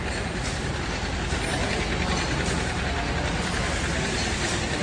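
Stationary steam engines running in a steam shed: a steady mechanical din with faint regular ticks about once a second.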